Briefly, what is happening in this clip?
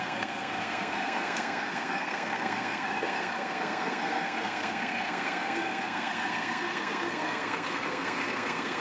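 KiHa 40 diesel railcar's engine idling steadily while the railcar stands still.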